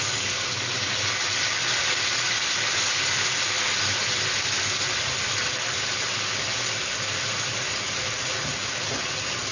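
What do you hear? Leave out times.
Vegetables sizzling in a hot stainless steel frying pan.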